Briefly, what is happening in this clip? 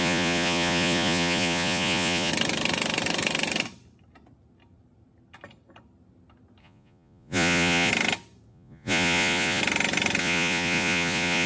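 Air impact wrench hammering on a long extension against a walking-beam end bushing bolt.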